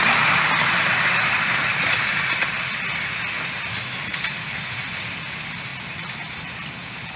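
Miniature railway train with its open passenger coaches running along the track and away, a steady rattling noise of wheels on rails that fades as it recedes, with a few brief clicks.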